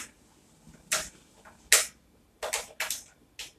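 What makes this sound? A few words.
clicks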